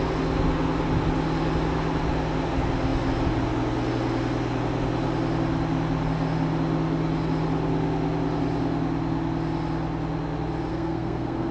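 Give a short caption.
Diesel engine of an Oshkosh HET 8x8 heavy wrecker running steadily at low speed as the truck pulls slowly forward, gradually getting quieter.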